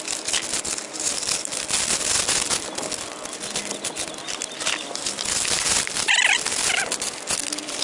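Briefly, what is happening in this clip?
Chocolate boxes, trays and foil and plastic wrappers being handled and unwrapped, giving a run of rustles and crinkles.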